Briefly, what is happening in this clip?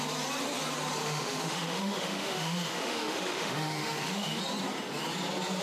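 Several 1/5-scale radio-controlled short-course trucks racing, their two-stroke petrol Zenoah engines constantly revving up and down over one another, heard in a large indoor hall.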